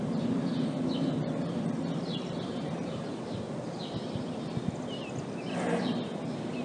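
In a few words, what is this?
refrigeration unit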